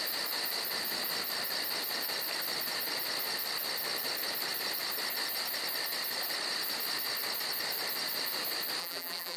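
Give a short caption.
Cicada singing: a continuous high-pitched buzz made of a very fast, even pulsing, steady in pitch and loudness.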